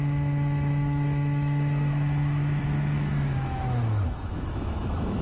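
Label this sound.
model airplane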